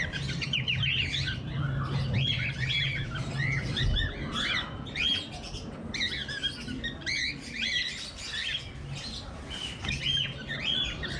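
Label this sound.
cockatiel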